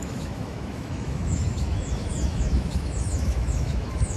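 Birds chirping: a quick series of short, high chirps falling in pitch, starting about one and a half seconds in, over a low steady rumble of city street ambience.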